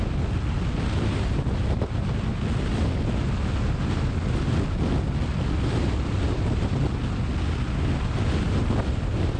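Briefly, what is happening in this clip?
Steady wind rushing and buffeting over the microphone of a camera on a car moving at road speed, with road noise underneath.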